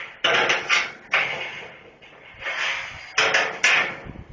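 About four sharp metallic clanks as steel support rods are slid back through the wall of a steel drum smoker and the cooking grate is handled. Each knock fades out over about half a second.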